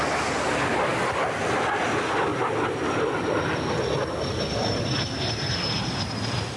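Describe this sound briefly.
Loud, steady jet noise from the BAe EAP's two Rolls-Royce RB199 engines as the aircraft flies low and lands.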